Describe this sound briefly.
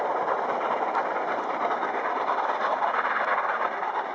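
Steam locomotive Scots Guardsman, an LMS Royal Scot class 4-6-0, working a train of coaches past at speed.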